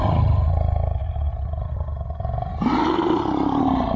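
Lion roaring: a low, pulsing rumble, then about three seconds in a louder, higher roar.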